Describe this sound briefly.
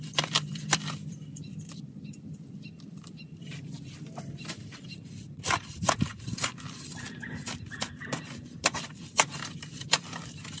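Round-point shovel digging into grassy clay soil.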